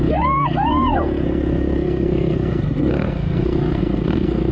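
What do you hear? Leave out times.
KTM EXC four-stroke single-cylinder enduro bike engine running close to the camera while riding a dirt trail.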